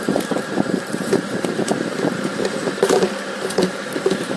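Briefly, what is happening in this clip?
Dry broom stalks rustling and clicking against each other while nylon cord is wound and pulled tight around the bundle. There are many small irregular crackles.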